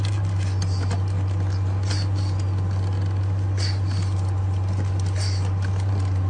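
A steady low hum heard inside a car, with a few small clicks and scrapes from something handled in the lap. The hum cuts off suddenly near the end.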